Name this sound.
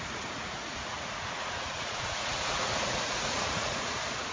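ocean waves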